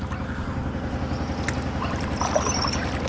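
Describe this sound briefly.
A motor runs steadily and evenly underneath, with light water splashes and drips from a kayak paddle dipping in the water.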